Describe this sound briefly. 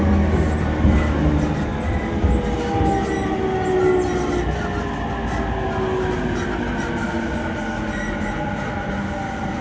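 Inside an E231 series commuter train car with a Hitachi IGBT VVVF inverter: several inverter and traction-motor whine tones fall slowly in pitch as the train brakes for its stop. Underneath runs a steady rumble of wheels on rail.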